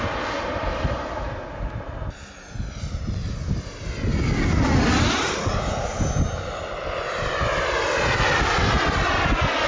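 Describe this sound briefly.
Turbine-powered model jet flying repeated passes.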